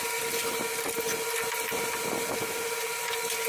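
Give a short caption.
Plastic parts of a toy slide being handled and fitted together: irregular light clicks and knocks, over a steady electrical hum.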